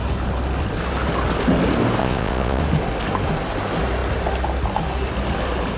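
Small sea waves lapping and splashing against shoreline rocks, a steady wash of water.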